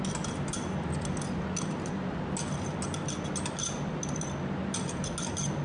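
Spatula scraping and tapping inside a small glass jug, giving light, irregular clinks of glass as yogurt is scraped out into a glass mixing bowl.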